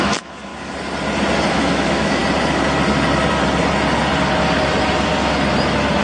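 Twin-engine MBB Bo 105 helicopter running on the ground with its rotors turning: a steady engine whine with several held tones over rotor noise. The sound drops away abruptly about half a second in and swells back over the next second.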